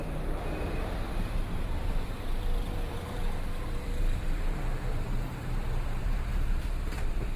樂合里, Yuli Township - In front of the convenience store
In front of the convenience store, Tourists, Traffic Sound